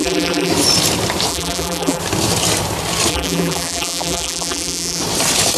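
Light metallic clicks and scraping as retaining clips are pushed onto the rocker arms on the rocker shaft of a BMW M20 cylinder head, with the parts handled by hand.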